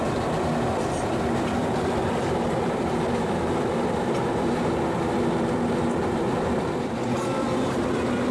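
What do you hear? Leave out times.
Small narrow-gauge diesel locomotive running along the line, heard from on board: a steady engine drone under the rumble of the wheels, with scattered clicks from the rails.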